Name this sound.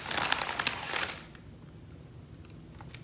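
paper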